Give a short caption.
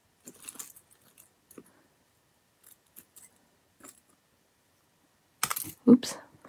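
Small metal and rhinestone jewelry pieces clicking and clinking as hands pick through them and set them down on a cloth: sparse light ticks.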